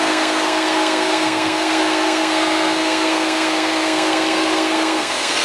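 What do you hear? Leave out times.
Motorboat engine running steadily at speed while towing.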